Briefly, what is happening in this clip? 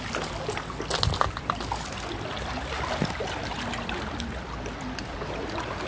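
Small waves from a calm sea lapping at a pebble and rock shoreline, water trickling among the stones.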